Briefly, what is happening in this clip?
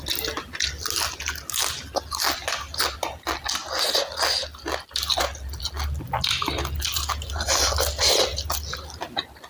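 Close-miked chewing of a mouthful of food, with repeated crunches and wet mouth clicks, over a low steady hum.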